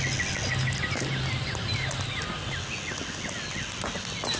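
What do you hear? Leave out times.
Campfire of split wood and kindling crackling with scattered sharp pops, while birds chirp and insects trill in the background.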